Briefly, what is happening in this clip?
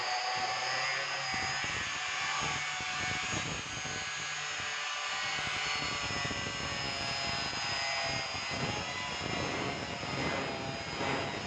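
Handheld electric angle grinder with a cutting disc running through a corrugated cement roofing sheet: a loud, steady grinding whine whose pitch wavers as the disc bites.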